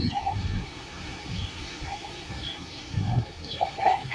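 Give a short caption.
Cyclone rain falling steadily.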